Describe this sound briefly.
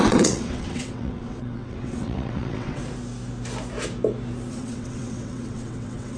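Kitchen handling noise.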